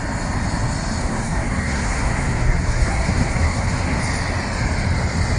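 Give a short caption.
Turbine helicopters running on the ground.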